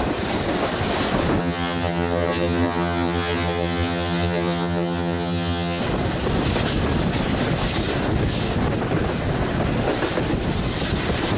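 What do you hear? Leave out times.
South Australian Railways 620-class steam locomotive 621 working up a grade, its exhaust and running gear making a steady dense noise.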